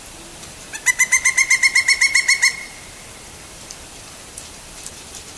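Female pileated woodpecker giving her series call: a rapid, even run of about fifteen loud "wuk" notes, starting about half a second in and lasting under two seconds. The series call is likely a territorial signal.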